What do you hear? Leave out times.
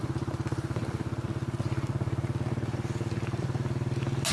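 Plastic butane lighters and matches burning under a foil-wrapped chicken.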